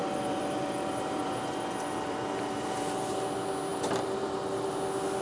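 Steady hum with several held tones from the running mass spectrometer and lab equipment. A faint short knock comes about four seconds in as the instrument's front-end torch housing is pushed shut.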